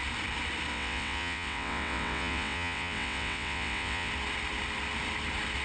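Motorcycle riding at road speed: steady wind rush over the camera, with the bike's engine running at a steady throttle underneath.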